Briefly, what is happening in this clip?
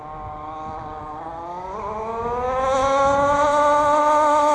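Fifth-scale FG Modellsport RC car's two-stroke petrol engine running at low revs.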